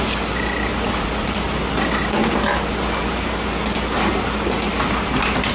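Scattered light clicks of a computer keyboard and mouse, a few keystrokes at a time with gaps between, more of them near the end, over a low steady hum.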